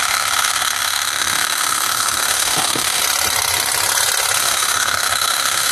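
Tin pop-pop toy steam boat running, its candle-heated boiler giving a fast, even stream of popping. The candle turns the water left in its two pipes into steam.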